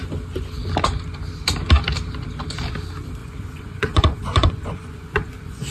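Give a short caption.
Scattered light clicks and taps, irregularly spaced, like small hard objects being handled.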